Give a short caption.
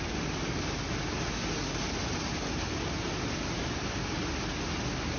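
WashTec SoftCare2Pro rollover car wash at work: a steady hiss of water spraying over the car.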